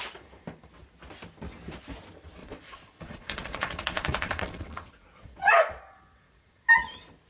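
Whippet-cross lurcher scrabbling and digging fast at a duvet on a bed, a rapid run of scratchy rustles. Near the end come two short, loud, high-pitched cries, the first falling in pitch.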